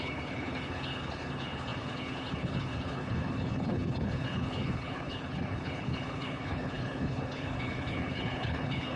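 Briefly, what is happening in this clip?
Commuter train approaching and passing, cab car leading, with its running gear rumbling and wheels knocking over the rails.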